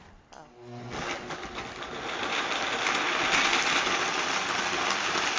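Vitamix blender starting up about a second in and rising in speed and loudness, then running steadily as it purees boiled green tomatoes, onion and jalapeños into salsa verde.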